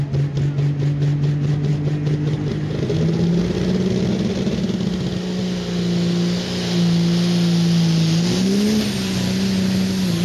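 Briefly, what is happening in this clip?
Super stock diesel 4x4 pulling truck under full throttle on a pull.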